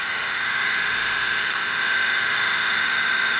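DeJur 750 film projector's electric motor and gear-and-chain drive running at speed, a steady mechanical whine, with one short click about halfway through.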